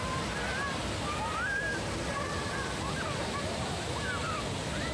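Outdoor ambience at a busy wading pool: distant voices of people and children over a steady background wash, with short high calls that slide up and down scattered throughout.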